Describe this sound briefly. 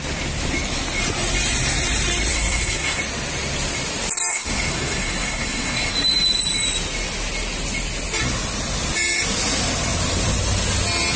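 Heavy coaches and trucks driving past on a highway, a steady rumble of engines and tyres, with several short toots from vehicle horns.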